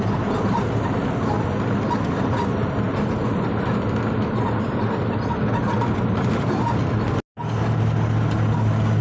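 Heavily loaded truck driving, heard from inside the cab: a steady engine drone with road noise. The sound cuts out for a moment about three-quarters through, and the low engine hum is stronger after it.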